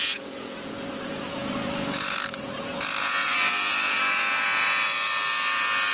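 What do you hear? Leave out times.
A plastic car tail-light cover being worked: rasping and rubbing against a motor-driven disc and hand tools. In the later part a motor hums steadily under quick, even rubbing strokes.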